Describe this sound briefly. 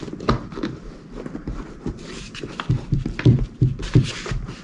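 Fingers rubbing conditioner into a leather work boot, with rustling and crinkling of the paper sheet under the boot as it is handled. A few dull bumps stand out.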